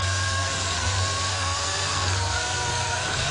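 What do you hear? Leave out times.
Chainsaw cutting into a large tree stump, running steadily.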